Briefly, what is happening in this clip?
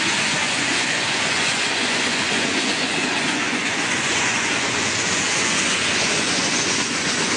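Florida East Coast freight cars rolling past close by: a loud, steady rumble of steel wheels running on the rails.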